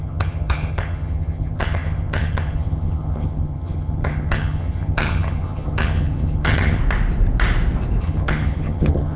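Chalk writing on a blackboard: irregular sharp taps and short scratchy strokes as letters are written, a few each second, over a steady low hum.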